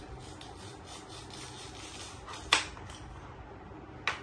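A toy fruit being cut apart with a toy knife: steady rasping and scraping, with two sharp knocks, one a little past the middle and one near the end.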